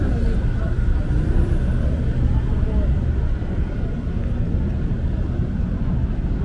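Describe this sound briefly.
Outdoor city street ambience heard while walking: a steady low rumble of traffic and street noise, with passersby talking now and then.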